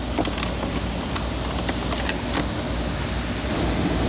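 Steady low hum inside a Renault Dokker's cabin, with two sharp plastic clicks, about half a second in and again after about two and a half seconds, as the wiring connectors behind the dashboard are handled.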